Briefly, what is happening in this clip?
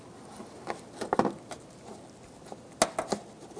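Plastic push-pin retainers being pressed into a plastic wheel-well fender liner.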